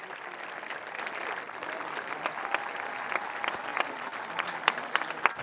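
Crowd applauding, with sharp claps from hands close by growing louder and more frequent from about one and a half seconds in.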